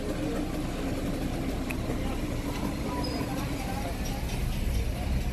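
Steady low hum of a car's engine and tyres heard from inside the cabin while driving slowly, with faint street noise.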